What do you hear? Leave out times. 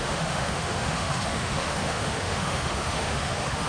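Steady hiss of rain falling on leaves, with faint drips ticking now and then.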